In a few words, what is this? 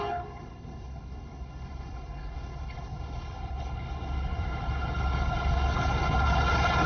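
freight train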